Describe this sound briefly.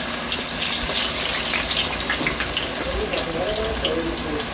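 Breadfruit slices deep-frying in hot oil in a wok.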